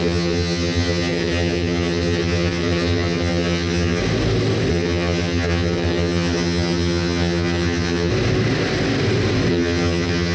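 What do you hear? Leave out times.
Airbus A330-243 MRTT's Rolls-Royce Trent 700 turbofan engines running at taxi power: a steady jet whine over a low rumble.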